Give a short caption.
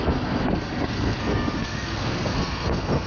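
A car being driven, heard from inside: steady engine and road rumble with wind buffeting the microphone and occasional small knocks.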